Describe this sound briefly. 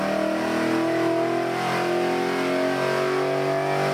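GM LS3-based 416-cubic-inch stroker V8 running a wide-open-throttle pull on an engine dyno.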